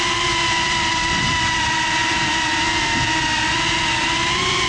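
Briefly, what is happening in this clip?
FPV drone's brushless motors and propellers whining steadily, recorded by the GoPro mounted on the drone itself, with a rough low rush beneath. The whine's pitch wavers slightly with throttle changes.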